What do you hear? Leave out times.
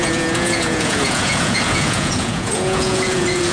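Hino truck towing a drawbar trailer passing, its diesel engine and rolling noise steady throughout.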